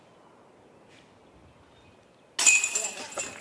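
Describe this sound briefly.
Disc golf putt hitting the basket's metal chains.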